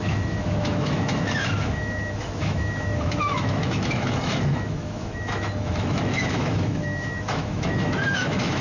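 Komatsu PC200 amphibious excavator travelling on pontoon track undercarriage: its diesel engine runs steadily under the clatter of the steel track links, while a high-pitched travel alarm gives short beeps that repeat every second or so.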